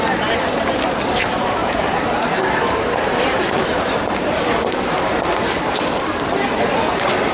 Hoog-Catharijne CS en Leidseveer, Utrecht, Niederlande - steps and cases 2
listen to the waves of people arriving and leaving - this recording follows as third to steps, steps and cases